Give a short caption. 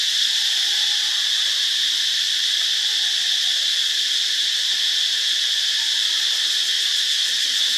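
Steady chorus of insects: a continuous high-pitched drone that holds an even level without a break.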